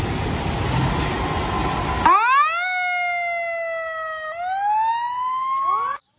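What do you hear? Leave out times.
Fire truck pulling out.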